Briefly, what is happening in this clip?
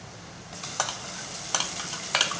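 Ginger-garlic paste frying in hot oil with browned onions in a metal pot.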